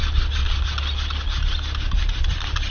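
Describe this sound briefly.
Hand drill in use: a hazel spindle spun between the palms, its tip grinding on a wooden hearth board in a steady rasping rub as friction builds up an ember.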